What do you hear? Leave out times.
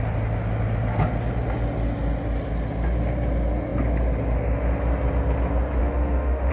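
Caterpillar 312B excavator's diesel engine running steadily under working load, its pitch shifting now and then as the boom and bucket are worked.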